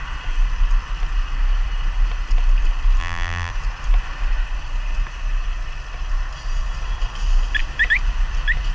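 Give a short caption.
Wind buffeting the microphone of a camera on a moving bicycle, a gusty low rumble over a steady hiss of tyres and rushing air.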